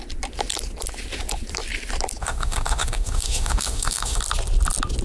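A screwdriver tightening a worm-drive hose clamp on a fabric lay-flat hose: a run of quick, irregular clicks and scrapes that starts about half a second in and gets busier.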